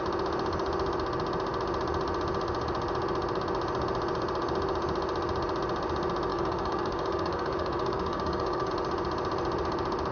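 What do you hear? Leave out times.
Super 8 film projector running: a steady, rapid mechanical clatter over a constant hum.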